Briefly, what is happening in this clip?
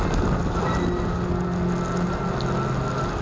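Riding noise picked up at a Solowheel electric unicycle's foot platform: a loud, steady rumble of the tyre on wet pavement and wind on the microphones.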